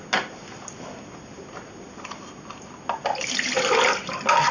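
A single click from the film developing tank as its side is taken off, then from about three seconds in, the last wash water pouring out of the tank and splashing into the sink basin.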